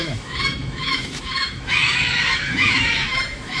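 A bird calling over and over, a steady run of short notes about two a second, with plastic wrapping crinkling in the middle.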